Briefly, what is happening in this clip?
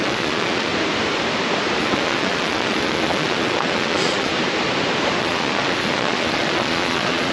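Steady rushing of a river, an even hiss of water.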